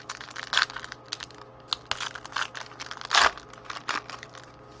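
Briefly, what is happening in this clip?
A foil wrapper of a 2013-14 Prestige basketball card pack being torn open and crinkled by hand.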